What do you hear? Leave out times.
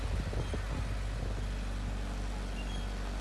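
Engine of a large vehicle running steadily at low road speed, heard from on board.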